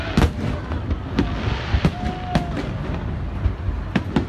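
Fireworks display: aerial shells bursting overhead in sharp bangs over a steady low rumble, with a quick run of three bangs near the end.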